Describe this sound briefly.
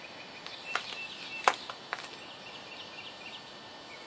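Birds chirping faintly in the background, short high notes repeated over and over.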